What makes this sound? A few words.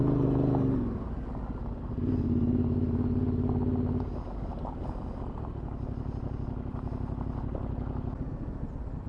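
motorcycle engine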